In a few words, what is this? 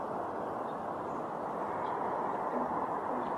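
ambient noise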